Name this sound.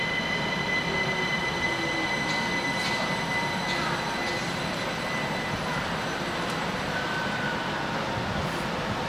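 electric train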